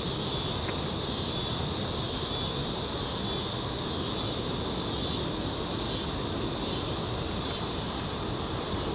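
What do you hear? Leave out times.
Steady, high-pitched chorus of insects.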